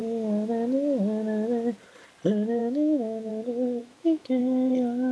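Unaccompanied male singing voice, a solo lead vocal with no instruments, singing long held notes in smooth phrases. It breaks off for a breath about two seconds in and briefly again near the end.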